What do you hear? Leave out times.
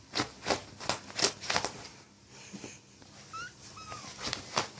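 Yorkshire terrier digging and scrabbling at a duvet, the bedding rustling and scratching in quick irregular strokes, with a few short high whines.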